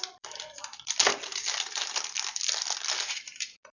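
Small plastic Ziploc bag crinkling and crackling irregularly as it is handled and opened by hand.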